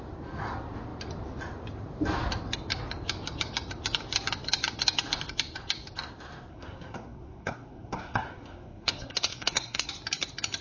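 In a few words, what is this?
screwdriver magnetizer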